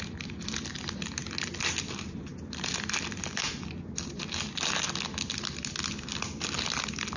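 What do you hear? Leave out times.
Thin paper wrapping crinkling and crackling as it is unwrapped by hand, with many sharp crackles.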